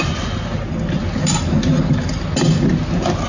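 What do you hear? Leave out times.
A few sharp clicks and knocks over a steady low hum.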